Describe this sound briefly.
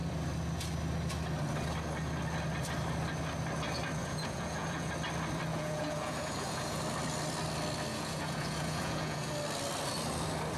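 John Deere 750 crawler dozer's diesel engine running steadily.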